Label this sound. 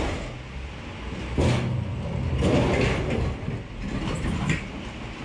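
truck trailer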